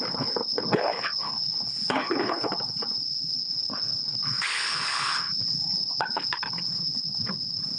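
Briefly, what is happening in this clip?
A steady, high-pitched trill from a chorus of insects, unbroken throughout, with scattered small clicks and knocks of handling.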